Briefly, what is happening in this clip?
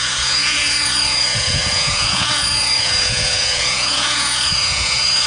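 Mikado LOGO 500 3D electric RC model helicopter hovering low, its rotor whirring under a steady high-pitched motor whine. The rotor sound swells and fades in sweeps as the helicopter shifts about.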